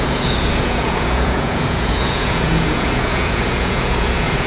Chiayi Station, TRA, Chiayi City - Station hall
Construction noise, Message broadcasting station, The sound is very loud air conditioning, Sony PCM D50 + Soundman OKM II
Chiayi City, Taiwan, 26 July, ~16:00